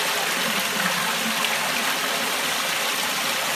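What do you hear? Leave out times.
Water jetting steadily from the holes of a perforated PVC inlet pipe onto the fleece of a homemade fleece filter, splashing and trickling down. The level stays even throughout.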